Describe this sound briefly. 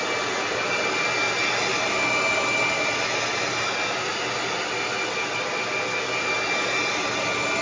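Handheld hair dryer running steadily, blowing on a freshly spread layer of lace-wig glue to dry it.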